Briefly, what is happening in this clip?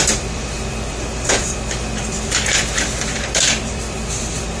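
Off-camera clatter of someone rummaging through parts bins: a handful of scattered clicks and knocks over a steady low hum.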